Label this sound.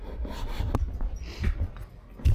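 footsteps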